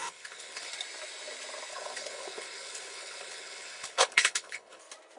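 AC TIG welding arc on aluminum buzzing steadily, cutting off under half a second in. About four seconds in comes a quick run of loud scrapes from a wire brush scrubbing the weld.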